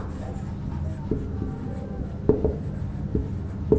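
Marker pen writing on a whiteboard: a handful of short squeaks and taps, one per stroke, as a word is written.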